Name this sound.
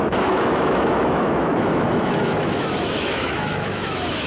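aircraft engine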